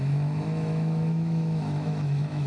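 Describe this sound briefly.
Diesel pickup truck engine at full throttle under heavy load, pulling a weight-transfer sled.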